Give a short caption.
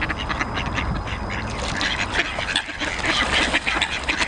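A flock of mallard ducks quacking on the water, many calls overlapping without a break.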